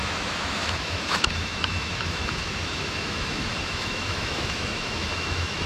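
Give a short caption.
Steady rush of a nearby jungle river, with a few sharp snaps and crunches of dry sticks and leaf litter as firewood is gathered.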